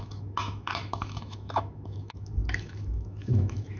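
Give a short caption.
A spoon clicking and scraping against a ceramic bowl while raw chicken pieces are stirred in a wet marinade, with squelching of the coated meat.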